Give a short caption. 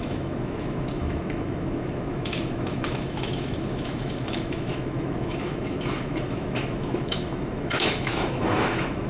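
Eating BHC Bburinkle fried chicken by hand: scattered soft crunches and clicks of chewing and handling the pieces over a steady low hum.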